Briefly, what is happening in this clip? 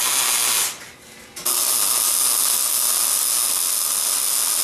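MIG welder arc crackling as steel water-heater tank pieces are welded together.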